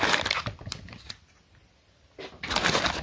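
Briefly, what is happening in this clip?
Paper burger wrapper and cardboard burger box being handled and opened, in irregular bursts of crinkling and rustling.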